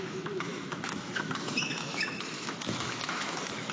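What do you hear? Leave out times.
Table tennis hall sounds: the plastic ball clicking off bats and tables, irregular and overlapping from this and neighbouring tables, over a steady hum of hall noise.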